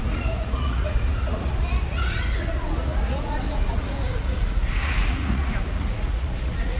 Children playing at Turó Parc in Barcelona